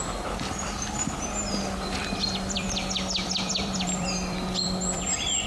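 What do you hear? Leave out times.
Songbirds chirping and singing, with repeated rapid trills, over a faint low steady hum that comes and goes.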